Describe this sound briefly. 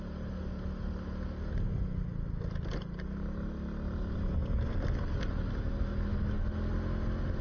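Motorcycle engine running on the road, its pitch rising and falling with throttle and gear changes, over a steady low wind rumble.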